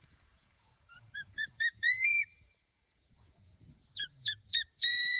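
A young eagle calling: two bouts of high, whistled notes, each a quick run of short notes ending in a longer held note.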